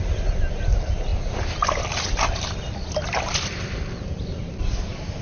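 Shallow ditch water splashing and sloshing as a catfish is handled at the water's edge, with a cluster of short splashes about two to three and a half seconds in.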